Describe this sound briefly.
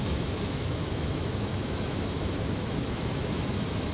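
Steady rushing noise of paint-shop machinery in a car body plant, with no distinct events.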